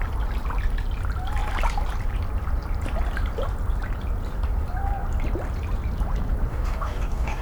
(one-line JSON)
{"title": "Muntjac Calls From The Hills, Malvern, Worcestershire, UK - Muntjac", "date": "2021-06-02 22:31:00", "description": "A Muntjac calls from the slopes of The Malvern Hills late at night. Recorded as an overnight event from my garden. The deer was about 500 metres away above the house. Rarely seen in the area but one visited us 2 years ago and was caught on our trail cam.\nMixPre 6 II. 2 x Sennheiser MKH 8020s and 2 x Beyer Lavaliers. This was an experiment with 4 tracks but only the Sennheiser tracks were used here.", "latitude": "52.08", "longitude": "-2.34", "altitude": "198", "timezone": "Europe/London"}